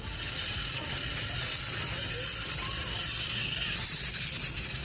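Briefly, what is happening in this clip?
Small solar-powered DC motor and plastic gear train of a toy wheel robot whirring steadily as the robot rolls over dirt.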